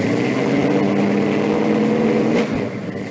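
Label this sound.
car engine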